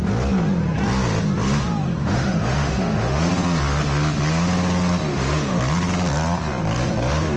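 Racing ATV engines revving hard, their pitch climbing and dropping again and again with throttle and gear changes, and holding steady for about a second near the middle.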